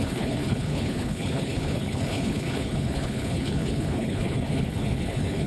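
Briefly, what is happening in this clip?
Small engine and propeller of a foot-launched powered hang glider droning steadily in flight: the high, buzzing mosquito-like noise of the harness motor at a constant throttle.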